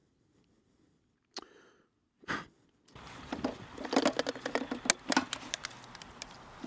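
Camera and microphone handling noise: a sharp knock, a second knock a second later, then a long spell of rustling and crackling with many sharp clicks as the camera is moved about, easing to a steady hiss near the end.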